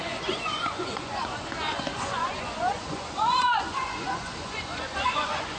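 Shouted calls from youth footballers and touchline onlookers, with one loud call a little past halfway through and fainter calls scattered around it.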